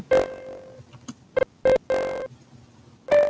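MuseScore's built-in piano playback sounding short single notes around C5 several times, then a slightly higher note near the end, faint, with a few soft clicks between them. The notes come through even though output has been switched to the JACK audio server, which is not expected.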